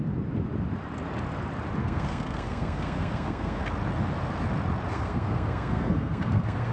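Steady rushing noise with a heavy low rumble.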